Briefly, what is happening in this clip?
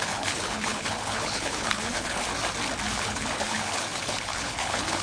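Garden fountain's water jet splashing down into its basin, a steady rush of falling water.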